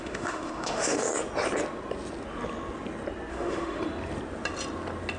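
Close-up eating sounds: a loud wet mouth sound about half a second in, then soft chewing, squelches and small clicks as fingers work curry and rice on a steel plate.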